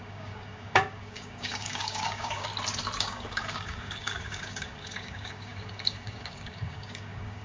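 Thick spiced sattu drink poured from a steel bowl into a glass over ice cubes, splashing and trickling, with a sharp clink about half a second in. A steady low hum runs underneath.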